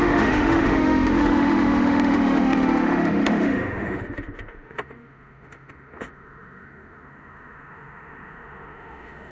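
Two-stroke dirt bike engine coasting down from speed and running steadily, then shut off about three and a half seconds in. A few sharp clicks and knocks follow, then only a low steady background remains.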